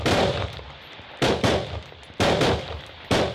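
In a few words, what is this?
rifle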